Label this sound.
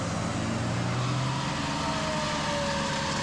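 truck engine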